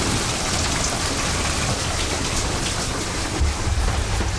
Lakewood Village Park, Grove OK
Grove, Oklahoma thunder and chimes.
OK, USA